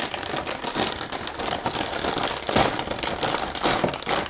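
A foil-lined plastic snack bag of corn puffs crinkling and crackling as it is pulled and torn open by hand, loudest about three seconds in.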